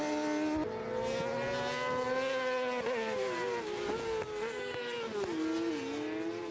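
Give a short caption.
Racing motorcycle engines revving hard on track, pitch climbing through each gear and dropping back at shifts and on braking into corners, rising and falling in loudness as the bikes pass.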